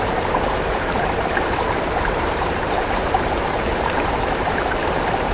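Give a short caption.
Steady rush of a flowing river, an even wash of moving water with no break or change.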